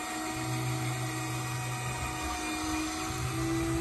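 Outboard motor running at low speed, a steady drone whose pitch shifts slightly.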